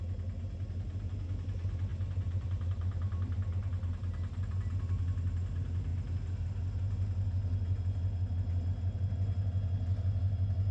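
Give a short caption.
Indian Railways diesel locomotive hauling a goods train of steel-coil flat wagons past, with a steady low engine rumble and the wagons rolling along the track.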